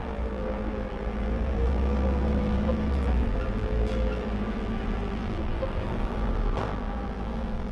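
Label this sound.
forklift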